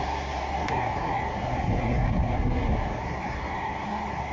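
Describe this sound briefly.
Ducane heat pump outdoor unit running in heat mode: a steady hum of the compressor and condenser fan.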